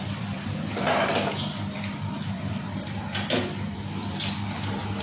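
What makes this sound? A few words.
deep frying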